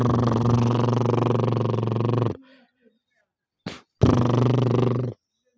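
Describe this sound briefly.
Horses nickering close by.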